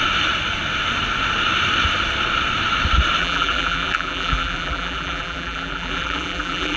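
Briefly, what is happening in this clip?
Beta 350 enduro motorcycle engine running while riding a dirt trail, its revs rising briefly a few times, with about seven short knocks scattered through the ride.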